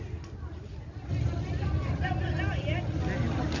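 People talking in the background over a low rumble that grows louder about a second in.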